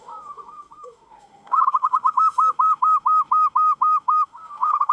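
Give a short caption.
Zebra dove (perkutut) singing its rolling coo.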